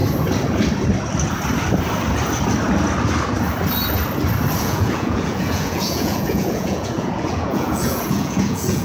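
Railway tank cars of a freight train rolling past close by: a steady, loud rumble and clatter of steel wheels on the rails, with a faint high wheel squeal now and then.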